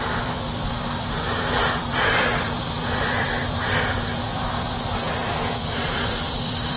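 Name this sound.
Allen key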